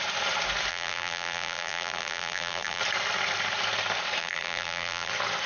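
Ginger and cumin-coriander spice paste sizzling in hot mustard oil in a non-stick wok, a steady hiss. A spatula stirring it gives scattered light scrapes and clicks against the pan.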